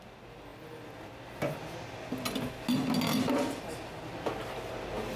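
Metal clinks and knocks of a beer-line cleaning hose and its fittings being handled against a stainless-steel draft bench, a few sharp knocks between about one and a half and three and a half seconds in.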